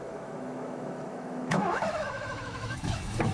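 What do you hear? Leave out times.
1984 Ford LTD Crown Victoria's central-fuel-injected V8 being started.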